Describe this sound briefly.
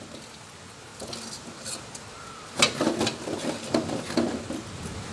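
Metal ladle stirring a thick, sizzling masala gravy in a thin iron kadai on a gas flame.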